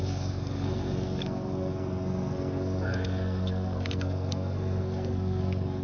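Gas engine of a truck-mounted pressure-washer rig running steadily, with a few sharp clicks scattered through.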